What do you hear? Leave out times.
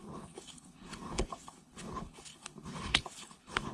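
Hand tap cutting threads in a drilled hole in a Bridgeport quill clutch cover, turned by a T-handle tap wrench: irregular metal clicks and scrapes.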